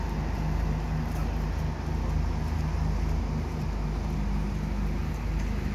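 Steady low engine drone with an even hum, under a constant wash of outdoor noise.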